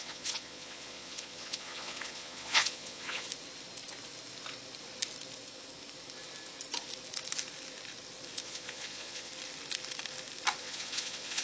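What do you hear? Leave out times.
Egg and butter fried rice sizzling in a small nonstick frying pan on a gas burner as it is stirred with chopsticks, which click against the pan.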